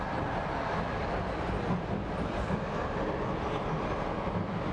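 Running noise inside a passenger car of an ET2M electric multiple unit travelling at speed: a steady, loud rumble of wheels on rail and car body.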